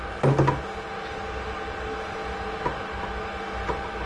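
Hard knocks from things being handled on a workbench: one sharp knock about half a second in with two or three quicker ones right after, then two faint clicks later. A steady electrical hum runs underneath.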